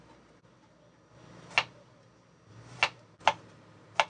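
Kitchen knife cutting eggplant into short strips, the blade knocking on a wooden chopping board about five times at uneven intervals.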